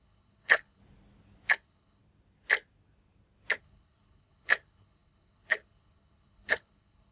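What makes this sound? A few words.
wall clock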